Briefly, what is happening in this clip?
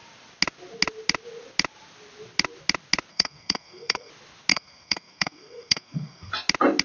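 Computer mouse and keyboard clicking.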